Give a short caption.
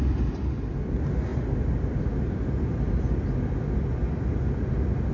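Airbus A320 cabin noise in flight, heard from a window seat.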